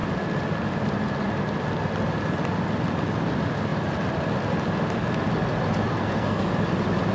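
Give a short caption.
City traffic on a wet street.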